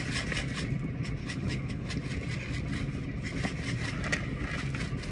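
Seasoning shaken from a shaker-capped jar over a raw beef roast: a rapid, irregular patter of granules and shaker rattle, over a steady low hum.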